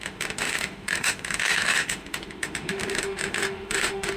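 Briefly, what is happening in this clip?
Plastic 3x3 Rubik's cube being turned by hand: quick runs of clicking and clacking as the layers snap round.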